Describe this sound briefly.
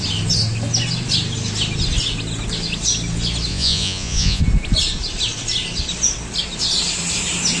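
Newborn chicks peeping.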